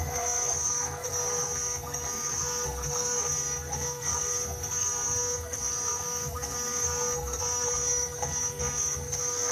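A homemade CNC mill cuts metal with a 4 mm end mill. Its spindle makes a steady whine over a rough cutting rumble, with a high hiss that pulses on and off regularly. Near the end the sound changes abruptly and the low rumble drops out.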